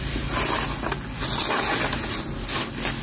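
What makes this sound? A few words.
raking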